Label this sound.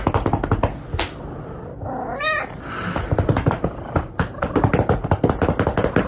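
cat patting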